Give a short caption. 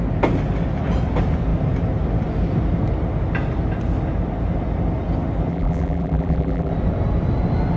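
Train running on the rails.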